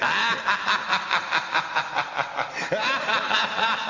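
A rapid, regular run of short, high chirping sounds, about four or five a second, each with a small rise and fall in pitch.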